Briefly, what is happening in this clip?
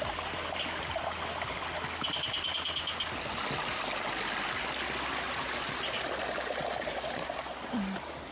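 Small stream trickling and splashing over rocks.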